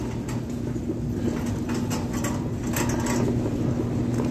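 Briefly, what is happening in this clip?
Shopping cart being pushed across a hard store floor, its wheels rattling with irregular clicks and knocks over a steady low hum.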